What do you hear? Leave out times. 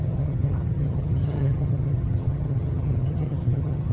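Vallvidrera funicular car running down its track, heard from inside the car.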